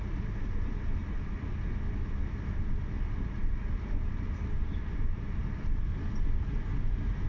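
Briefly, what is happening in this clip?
Scania OmniLink city bus heard from inside the cabin: a steady low rumble from its five-cylinder diesel engine and running gear, with no distinct events.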